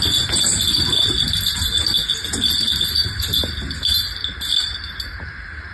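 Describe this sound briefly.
A cat scampering and pouncing on a hard floor while chasing a laser dot: soft paw thumps and scuffs.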